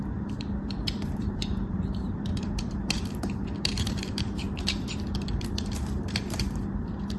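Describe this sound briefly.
A craft knife shaving slices off a bar of dry, starch-dusted soap: a dense, irregular run of crisp, crunchy scrapes and crackles as the blade cuts through, with a low steady hum underneath.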